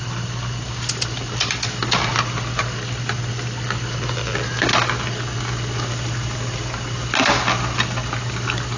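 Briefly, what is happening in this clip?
Plastic ball knocking and clattering in the clear plastic track of a cat track toy as a cat bats at it.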